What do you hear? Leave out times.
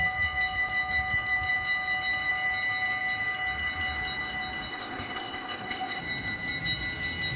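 The two mechanical bells of a Dutch AHOB level crossing ringing continuously in rapid even strokes, the crossing's warning that a train is coming.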